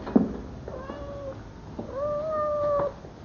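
A house cat meowing twice: a short meow about a second in, then a longer, slightly rising one lasting about a second. A couple of soft thumps come before and after.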